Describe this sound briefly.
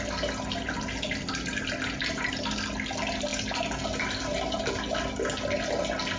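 A person urinating.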